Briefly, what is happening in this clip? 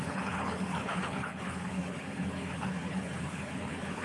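Heavy diesel engines running steadily, from loaded tipper trucks pulling away along a haul road.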